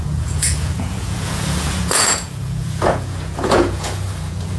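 Four metallic knocks and clinks of hand tools against motorcycle parts, the loudest about two seconds in, over a steady low hum.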